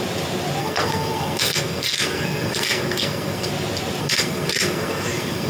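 A run of short, sharp clicks and taps as small screws and hard kit parts for a scale RC chassis are picked up and handled, some in quick pairs.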